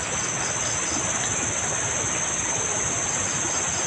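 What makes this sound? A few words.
insects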